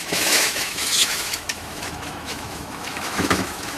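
Rustling and scraping as a sneaker is pulled out of its shoe box. The loudest rustling comes in the first second and a half, followed by lighter handling noise.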